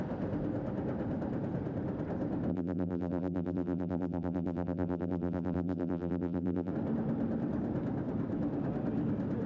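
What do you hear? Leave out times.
Roller coaster train being hauled up a tall lift hill by the lift chain: a steady mechanical clatter and rattle with a low hum.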